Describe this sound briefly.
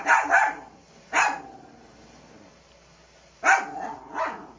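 Small dog barking in short, sharp barks.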